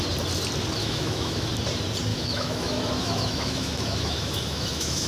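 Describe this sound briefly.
Steady low rumble of outdoor background noise with birds calling faintly over it.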